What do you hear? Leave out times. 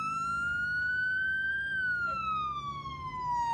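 Fire engine's siren wailing as the truck pulls out.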